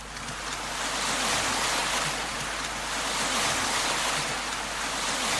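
Sea waves washing onto a shore: a steady rushing that slowly swells and eases.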